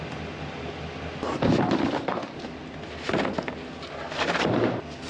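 Several loud bangs and clattering knocks in four clusters about a second apart, over a low steady hum that fades out early.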